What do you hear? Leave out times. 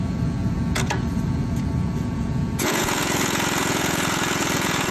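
A steady low mechanical rumble with a few light clicks.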